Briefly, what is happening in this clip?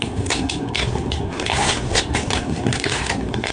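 Plastic wrap crinkling and crackling as it is peeled and torn off a 5 Surprise mini capsule ball.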